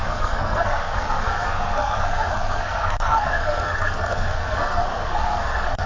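Crowd noise from a football broadcast played through a television speaker: a thin, boxy wash of many overlapping voices with a low hum underneath.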